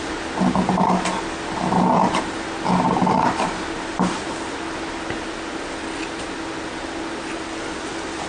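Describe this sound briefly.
Fabric scissors cutting through cheesecloth.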